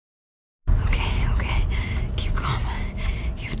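Dead silence for nearly a second, then a hushed whispering voice starts abruptly over a steady low rumble.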